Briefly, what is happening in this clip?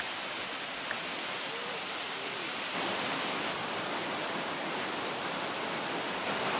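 Waterfall, a steady rush of falling water that jumps abruptly in level several times.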